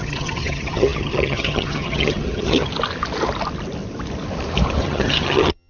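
Small waves washing at the shoreline, with scattered light clicks and rustles as a drawstring cast net and its nylon rope are handled. The sound cuts out for a moment near the end.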